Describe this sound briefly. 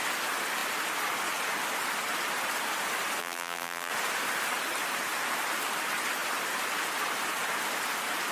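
Steady rain falling, an even continuous patter with no distinct drops or thunder standing out.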